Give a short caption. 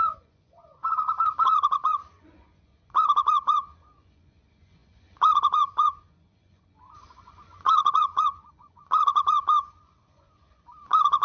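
Zebra dove (perkutut) singing loudly.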